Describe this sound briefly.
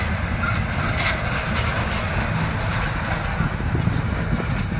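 Double-stack container freight cars rolling past.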